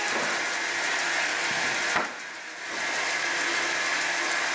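Multi-blade rip saw running steadily and loud as boards feed through it on its conveyor. About two seconds in there is a sharp knock, and the noise dips for under a second before coming back.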